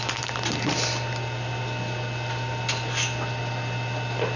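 Steady low electrical hum with a faint high whine above it, and a few light clicks and taps, most of them in the first second.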